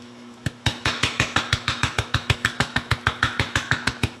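Plastic spice jar of ground ginger being shaken over a cooking pot: a fast, even run of sharp clicks, about seven a second, starting about a second in and stopping shortly before the end.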